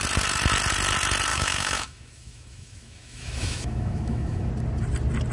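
Milwaukee cordless driver running for about two seconds as it backs out the bolt holding the transmission's output shaft speed sensor, then cutting off suddenly. A low hum with a few faint clicks comes in near the end.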